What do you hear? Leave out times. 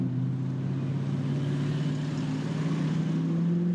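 Loud Audi R8 engine with an aftermarket exhaust, held at steady raised revs.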